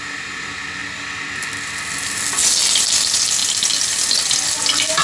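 Masala-stuffed green chillies going into hot oil in a nonstick frying pan and sizzling loudly, starting suddenly about halfway in; before that only a faint steady hiss.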